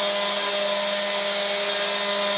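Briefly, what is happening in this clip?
Cron Craft CNC router spindle running at full speed while a double-flute upcut bit mills a circle into a perspex (acrylic) sheet at a low feed rate: a steady hum of several constant tones over a hiss of cutting.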